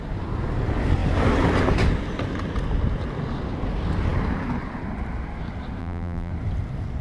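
A car passes on the road, its tyre and engine noise swelling to a peak about one and a half seconds in and then fading as it drives off, over a steady low rumble.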